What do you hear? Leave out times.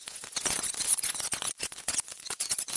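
Gloved hands working plastic vacuum hoses, wiring and connectors in a car's engine bay.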